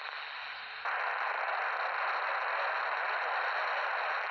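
Static hiss from a Uniden handheld scanner's speaker tuned to 29.62 MHz narrow-band FM, with no voice on the channel. There is a short click just after the start, and the hiss steps up louder about a second in.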